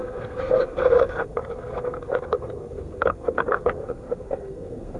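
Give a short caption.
Footsteps crunching and scraping over loose rubble and gravel, with clothing and gear rubbing close to the microphone, in irregular bursts.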